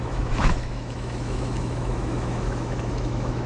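Steady rushing of river water through a rapid, with a low rumble that may be partly wind on the microphone. A short sharp noise stands out a little under half a second in.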